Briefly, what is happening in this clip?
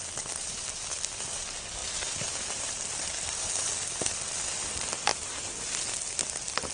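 Chicken skin sizzling on a wire mesh grill over charcoal: a steady frying hiss with many scattered small pops and crackles.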